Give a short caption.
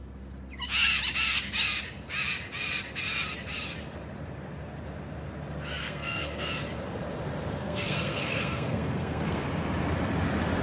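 Parrots calling as they fly overhead.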